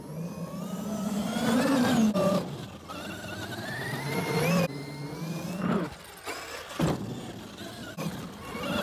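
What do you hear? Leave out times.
Traxxas XRT RC monster truck's brushless electric motor whining as it is driven hard on sand, its pitch rising and falling over and over with the throttle, with sharp knocks and sand spray from the paddle tyres.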